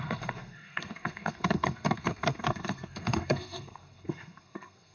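Computer keyboard being typed on: a quick, irregular run of key clicks, several a second, thinning out and stopping near the end.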